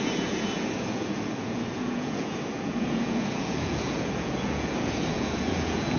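Steady rumble of road traffic noise, with a sudden shrill high-pitched sound right at the end.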